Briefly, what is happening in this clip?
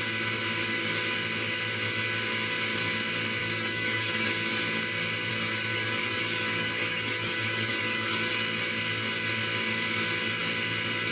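CNC machining centre milling a metal block with an end mill: steady high spindle whine over the even noise of the cut, running without pause.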